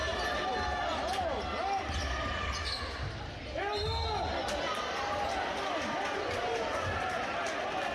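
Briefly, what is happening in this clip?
A basketball bouncing on a hardwood gym floor during play, with players' and fans' voices over a steady crowd murmur in a large, echoing gym.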